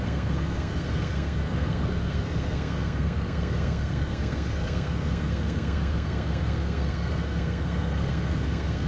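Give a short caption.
Ram pickup's Cummins inline-six turbo diesel idling steadily with the truck stopped.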